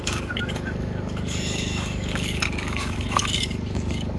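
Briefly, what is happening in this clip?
Open-air ambience: a steady low rumble with scattered light clicks and faint distant voices.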